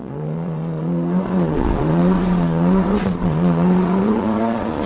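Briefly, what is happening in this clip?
Mitsubishi Lancer Evolution rally car's turbocharged four-cylinder engine, heard from inside the stripped cabin, driven hard on a stage. The revs climb through each gear and fall at every shift and under braking, rising and falling over and over.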